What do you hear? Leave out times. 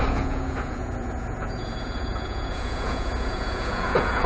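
Irisbus Citelis CNG city bus standing at a stop, its natural-gas engine idling with a steady low rumble heard from inside the cab.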